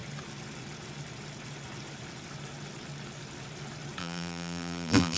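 Pan of tomato-and-onion masala sauce simmering on the hob, a steady faint bubbling hiss with a low hum under it. About five seconds in, a brief loud burst of sound cuts across it.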